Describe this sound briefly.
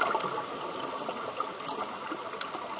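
Scuba regulators bubbling as several divers breathe underwater.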